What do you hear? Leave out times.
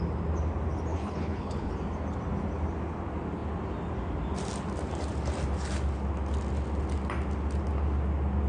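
Steady low hum with light handling noise.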